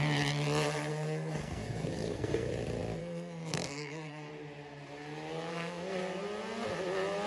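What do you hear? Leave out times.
Rally cars' engines revving hard through a hairpin one after another, the pitch climbing and dropping with each gear change as they brake, turn and accelerate away.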